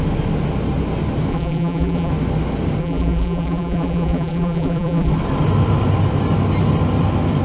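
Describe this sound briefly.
MAN NG 313 articulated bus's diesel engine and drivetrain heard from inside the passenger cabin while riding, a steady drone over road and tyre noise.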